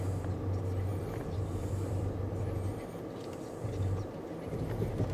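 A vehicle engine running steadily at low revs, a low hum that dips briefly about three seconds in.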